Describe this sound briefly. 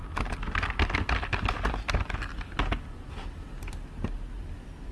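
Typing on a computer keyboard.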